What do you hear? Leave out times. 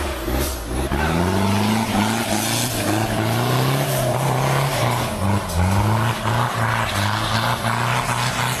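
Off-road 4x4 truck's diesel engine revving hard and repeatedly.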